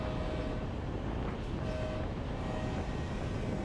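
Passenger train running at speed: a steady, loud rumble, with a thin constant tone that drops out for about a second a little after half a second in.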